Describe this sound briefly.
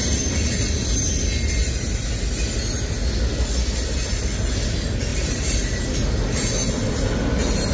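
Manifest freight train's cars rolling past close by: a steady rumble of steel wheels on rail with high-pitched wheel squeal.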